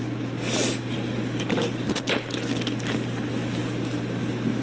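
Steady low hum over an even background noise, with a few brief clicks about one and two seconds in.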